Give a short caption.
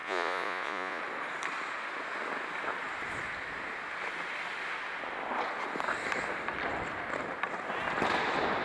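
Ice hockey play: skate blades scraping and gliding on the ice, with frequent sharp clacks of sticks and puck, picked up close by a camera worn by a player.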